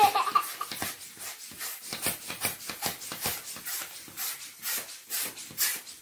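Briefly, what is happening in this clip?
Plastic hand balloon pump pushing air into a small rubber balloon.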